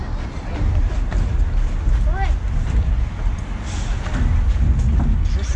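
A low, uneven rumble of wind buffeting the microphone, with faint distant voices from the field.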